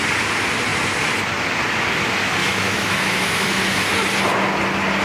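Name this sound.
factory machinery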